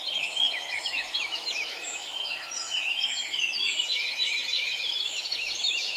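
A chorus of many small birds chirping and twittering at once, the calls overlapping without a break, over a faint steady background hiss.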